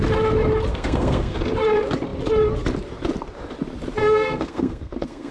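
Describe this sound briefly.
Mountain bike hydraulic disc brakes honking in several short, steady-pitched blasts as the rider brakes down a wet, rocky descent, over the constant rattle and crunch of tyres and bike on rock and gravel.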